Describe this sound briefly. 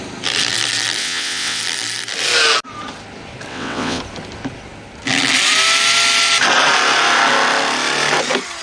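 Saw cutting PVC pipe in several bursts of strokes, the last one a long run of quick, even strokes.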